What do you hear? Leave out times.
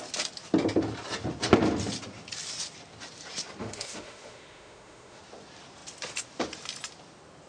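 Hinged wooden lid of a home-built rooftop tent being lowered shut on its piano hinge.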